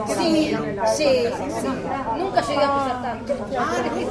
Club de la Fuerza Aerea, Montevideo, Uruguay - lisiane cumple 80
It´s Lisianes 80st birthday her guests are arriving.
28 March 2011